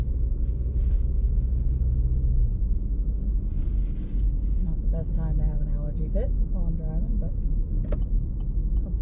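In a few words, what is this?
car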